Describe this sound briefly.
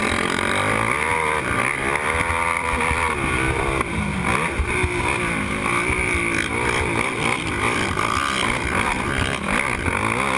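Race quad's engine under hard throttle, heard from the rider's seat, its pitch climbing and falling again and again through gear changes and corners.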